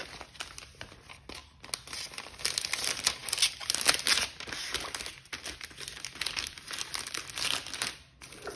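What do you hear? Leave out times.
Clear self-seal plastic bag crinkling and rustling irregularly as a boxed smartwatch, a strap pack, a card and wrapped candies are slipped into it and pressed flat.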